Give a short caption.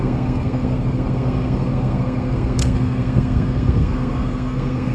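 A steady machine hum, like a fan or air conditioner running.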